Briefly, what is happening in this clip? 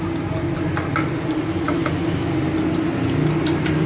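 Wire whisk beating egg and sugar in a bowl, its tines clicking quickly and unevenly against the sides.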